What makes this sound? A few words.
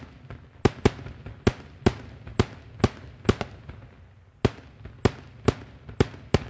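fireworks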